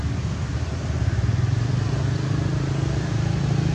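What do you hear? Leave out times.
Steady low rumble of background motor traffic, swelling a little now and then as vehicles pass.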